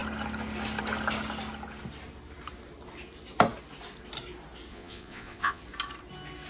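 Countertop water dispenser running with a steady hum as water pours into a tumbler, stopping about two seconds in. Then a sharp knock as the tumbler is set down on the counter, followed by a few light clicks as a straw goes into it.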